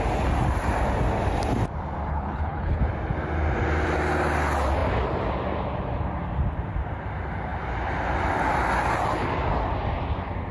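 Cars passing on the road, their noise swelling and fading, over a steady rumble of wind on the microphone.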